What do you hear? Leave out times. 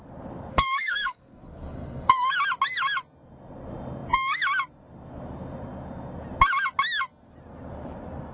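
Snow goose call blown by a hunter.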